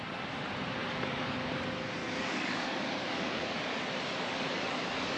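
Dettifoss waterfall's steady roar, a constant rushing of heavy falling water.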